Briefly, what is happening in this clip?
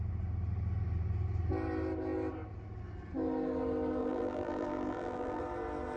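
Double-stack intermodal freight train passing: the diesel locomotive's multi-chime horn sounds in several blasts over the engine rumble.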